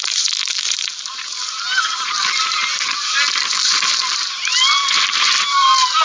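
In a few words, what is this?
waterfall spray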